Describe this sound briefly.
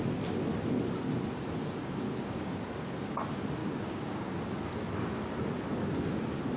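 A steady high chirring of night insects over a low, distant thunder rumble that swells and fades a few times, with a few short sharp ticks scattered through.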